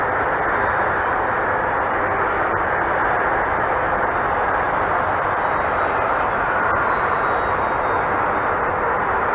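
Electric RC flying wing on a 4S battery, flying at a distance: faint high motor-and-propeller whine that bends in pitch as it passes, over a steady rushing noise.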